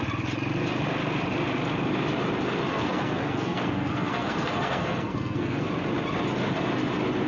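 Engine of a small open vehicle running steadily as it drives across grass.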